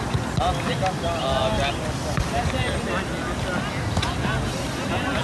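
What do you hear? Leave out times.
Outdoor soccer game sound: distant shouts and voices from players and spectators across the field.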